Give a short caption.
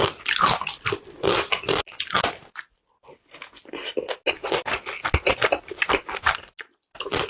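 Close-miked eating sounds: broth sipped from a spoon and chewing.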